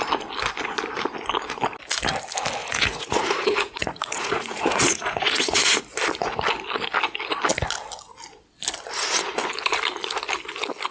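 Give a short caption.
Close-miked eating sounds of a person biting and chewing sauce-coated seafood boil: a steady stream of irregular wet smacks, crunches and chews.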